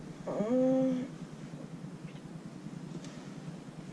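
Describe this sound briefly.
A woman's wordless vocal sounds while stretching out on a settee.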